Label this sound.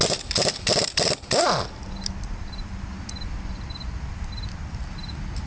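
cricket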